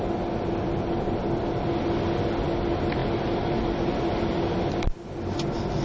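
Laminator switched on and heating up, giving a steady hum with a hiss. A single sharp click comes about five seconds in, after which the hiss is lower.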